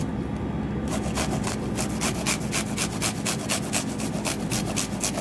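Garlic being grated on a metal hand grater: quick, even rasping strokes, about four or five a second, starting about a second in.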